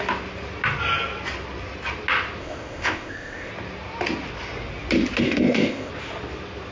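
Pestle pounding and grinding in a mortar: irregular knocks roughly once a second, with a burst of heavier, louder thuds about four and a half to five and a half seconds in.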